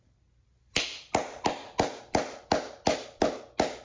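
Silence for about the first second, then a man's hands clapping in a slow, even clap, about three claps a second.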